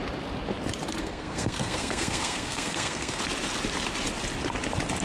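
Mountain bike rolling over rocky dirt singletrack: a steady rush of tyre and wind noise with quick clicks and knocks of tyres hitting rock and the bike rattling, getting busier from about a second in.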